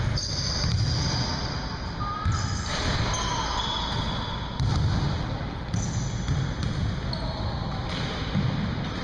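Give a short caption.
Basketball being dribbled on a hardwood gym floor during a game: repeated bounces among players' footsteps, with voices calling out.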